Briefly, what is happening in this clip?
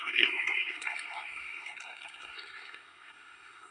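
Milky coffee poured in a long stream from a height into ceramic mugs, splashing and frothing.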